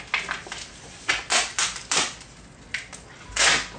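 A taped-down TV backlight reflector sheet being peeled up off the LED strips, giving a series of short rustles as it lifts, the loudest near the end.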